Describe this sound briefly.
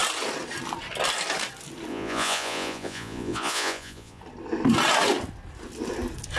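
A steel shovel repeatedly scraping into a pile of gravel and sand, with stones clattering as each scoop is tipped into plastic buckets, stroke after stroke in an uneven rhythm.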